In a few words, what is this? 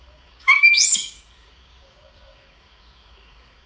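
monkey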